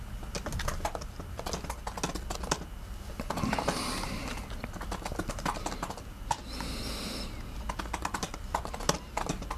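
Typing on a computer keyboard: a fast, irregular run of key clicks as a line of text is entered.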